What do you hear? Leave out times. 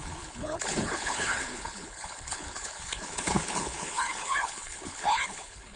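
Boys splashing in a pond as they jump in from the bank.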